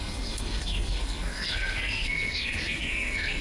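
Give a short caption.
A dense chorus of small songbirds chirping and singing, many short high calls overlapping without a break, over a low steady rumble.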